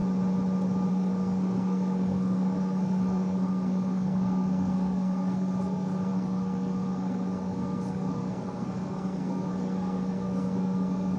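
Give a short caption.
A CRJ-700's twin General Electric CF34 turbofans heard from inside the cabin, running at a steady idle hum during taxi.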